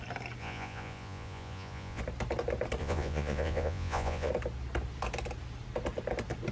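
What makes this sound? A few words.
laptop keyboard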